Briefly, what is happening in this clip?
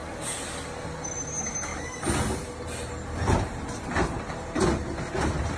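McNeilus ZR automated side-loader garbage truck working a pickup: the engine and hydraulics run steadily while a string of loud bangs and knocks comes from the arm lifting a trash cart and shaking it out into the hopper, with a hiss of the air brakes.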